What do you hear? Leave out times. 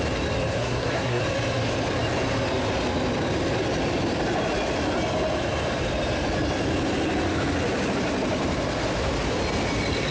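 A freight train led by a GE Dash 9-40CW diesel locomotive approaching.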